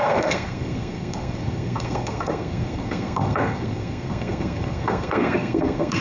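Small steel tool parts being handled as a crowning cutter is fitted onto its pilot and its set screw secured: a short scrape at the start, then scattered light metallic clicks, bunching together near the end.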